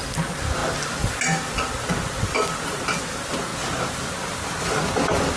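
Mostly quiet, with a few faint, brief clicks spaced a second or more apart.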